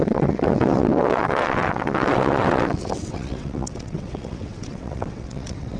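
Wind buffeting the microphone of a camera carried on a moving bicycle: a loud rush of gusts in the first half, then a lower, steadier rumble.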